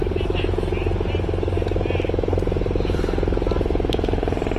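Marching drumline playing on the move: snare and tenor drums in a dense, rapid, even drum pattern over a steady low bass-drum rumble.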